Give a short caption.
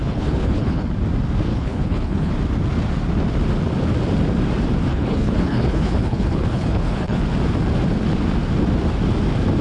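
Steady low rumble of wind on the microphone of a camera on a moving car, mixed with road noise. It holds an even level throughout.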